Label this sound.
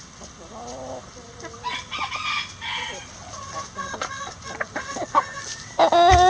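chickens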